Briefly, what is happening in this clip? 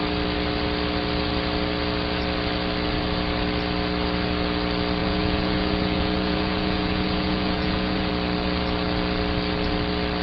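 Steady electrical mains hum with several overtones under a low hiss.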